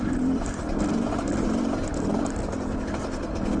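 GPX Moto TSE250R's single-cylinder engine running steadily as the bike is ridden, its note wavering slightly with the throttle. It breathes through a FISCH Kit 20 spark arrestor in the exhaust, which the rider suspects is somewhat restrictive.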